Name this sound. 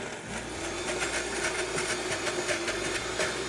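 blender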